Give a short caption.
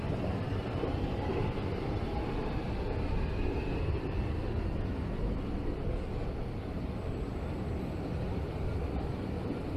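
Steady low mechanical rumble of a long Underground station escalator running.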